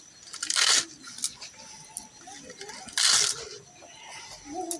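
A bunch of leafy greens being sliced against a bonti, a curved blade fixed on a foot-held base: two crisp cuts, about a second in and again a little past three seconds in, with a sharp tick between them.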